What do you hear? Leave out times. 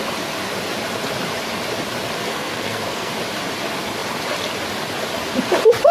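Steady rush of a shallow stream flowing.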